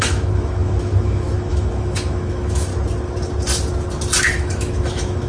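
A few separate sharp clicks and taps of a fork and egg against a plastic container as an egg is cracked and stirred, over a steady low hum.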